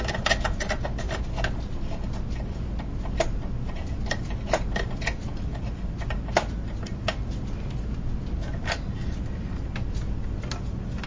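Irregular small clicks and taps of hand and tools on the CPU heat sink and case as the heat sink is unscrewed and worked free, over a steady low background hum.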